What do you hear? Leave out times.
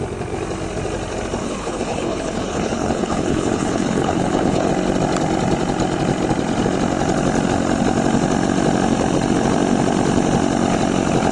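1962 Evinrude Lark IV 40 hp two-cylinder two-stroke outboard motor running steadily just after a carburettor rebuild, which the owner says still doesn't sound right and needs more adjustment.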